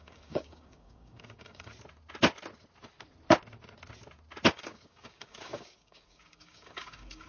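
Side cutters and pliers working the grey sheath of twin-and-earth cable: a few sharp snips and clicks about a second apart, with faint rustling as the bare earth wire is pulled down to split the sheath.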